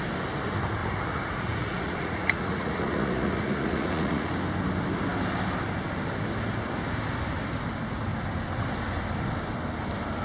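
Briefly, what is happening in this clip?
Diesel-electric freight locomotives, a CN SD70M-2 leading a C44-9W, rumbling as they approach, the engine drone growing steadily louder.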